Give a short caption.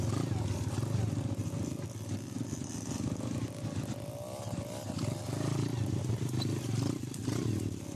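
Small underbone motorcycle engines running and revving, the sound rising and falling unevenly as the bikes work along a dirt trail.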